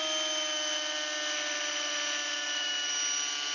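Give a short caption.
Radio-controlled model helicopter flying, its rotor and motor whining.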